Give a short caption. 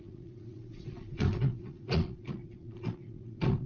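Knocks and clunks of objects being handled and set down: several short thumps.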